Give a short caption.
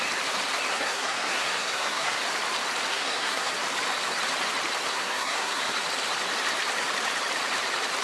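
Mountain creek rushing over rocks in a small cascade.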